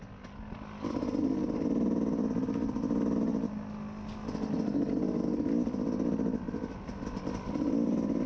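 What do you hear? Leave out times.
Dirt bike engine being ridden hard along a trail, pulling under throttle and backing off briefly several times before picking up again.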